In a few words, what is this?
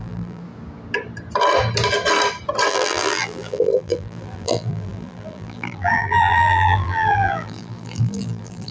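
rooster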